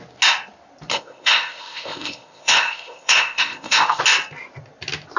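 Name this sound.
suitcase, door latch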